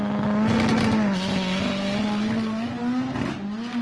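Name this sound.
car engine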